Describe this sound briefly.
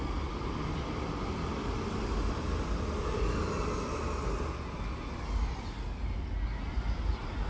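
City transit buses and street traffic running with a steady low rumble.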